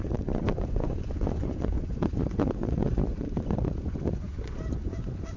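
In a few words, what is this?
goose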